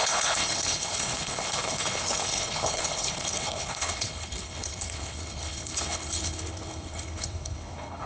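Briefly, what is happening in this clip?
Beaten egg frying in hot oil in a pan.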